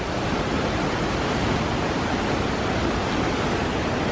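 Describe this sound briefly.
Waterfall and river rapids rushing: a loud, steady wash of falling and churning water.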